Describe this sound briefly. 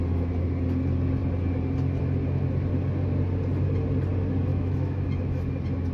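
New Holland T7050 tractor's six-cylinder diesel engine heard from inside the cab as a steady low drone while the tractor drives across a stubble field.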